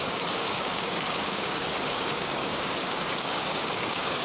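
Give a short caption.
Steady rain falling: an even hiss that holds at one level throughout.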